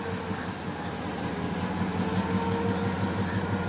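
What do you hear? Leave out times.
Diesel locomotive running with a steady low engine drone as it approaches slowly hauling its coaches.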